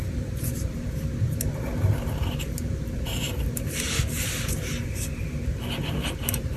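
Black permanent marker drawing along lines on paper: faint, short hissing strokes at irregular intervals, over a steady low room hum.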